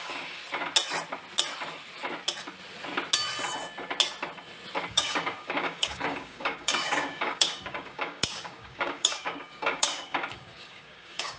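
Spatula scraping and knocking against a metal kadai while stirring a wet onion-tomato masala, in quick irregular strokes, the pan ringing briefly after some of the knocks.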